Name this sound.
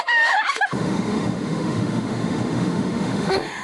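laughter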